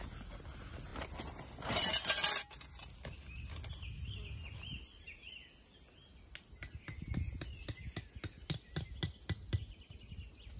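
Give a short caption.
Insects buzzing steadily at a high pitch, with soft rustles of fabric and leaf litter being handled.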